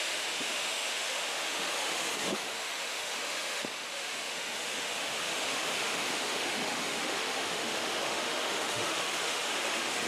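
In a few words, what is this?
wind and surf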